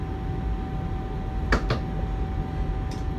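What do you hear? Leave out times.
Bombardier TRAXX F160 MS electric locomotive (NS class 186) humming steadily: a constant whine over a low rumble.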